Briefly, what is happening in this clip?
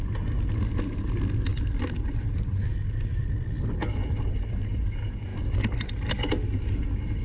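Wind rumbling steadily on a camera microphone carried by a cyclocross racer while riding, with scattered clicks and knocks from the bike over rough ground.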